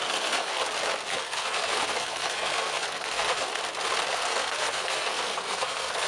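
Heavy rain mixed with small hail pelting a moving car's roof and windshield, heard from inside the cabin: a dense, constant patter of countless small hits.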